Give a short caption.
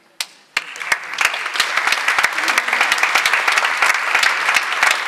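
Audience applauding.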